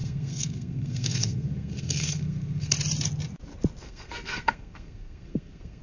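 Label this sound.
kitchen knife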